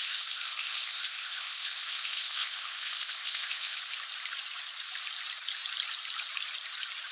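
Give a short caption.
Steady trickling, splashing water: an even hiss with a fine patter of small splashes in it.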